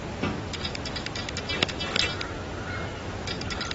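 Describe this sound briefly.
Mostly near silence with a few bursts of faint, quick, light clicking, from small dog nail clippers being worked around a dog's toenail.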